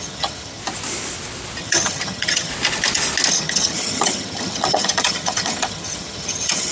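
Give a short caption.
Irregular clicks and knocks of plastic and metal as the frame holder arm of a Brother PR600-series embroidery machine is handled and its thumb screw worked.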